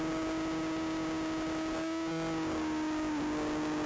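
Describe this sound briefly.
Loud Suzuki GSX-R600 inline-four race engine held at high revs on the throttle, with heavy wind rush.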